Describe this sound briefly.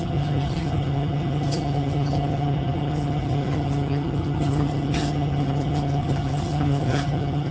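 A VDL Citea LLE 120 city bus under way at a steady speed: its diesel engine drones evenly with a constant high whine over it, and short clicks and rattles come and go.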